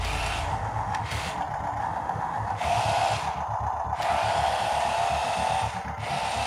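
Electric drive motors and plastic gearing of a brick-built RC tank whirring as it drives, a steady whine that grows stronger about two and a half seconds in. A low rumble fades just after the start and comes back near the end.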